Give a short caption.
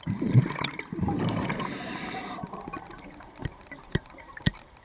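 Underwater breathing through a scuba regulator.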